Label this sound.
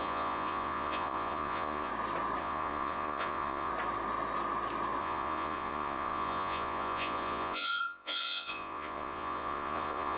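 spoon and pan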